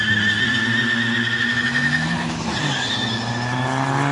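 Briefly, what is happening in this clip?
Drag-race launch: tyres squealing with wheelspin as cars pull away hard from the line, engines revving beneath.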